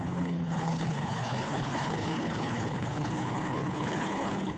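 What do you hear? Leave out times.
Engines of several demolition derby trucks, vans and SUVs revving together, their pitch rising and falling again and again as they drive and ram about the pit.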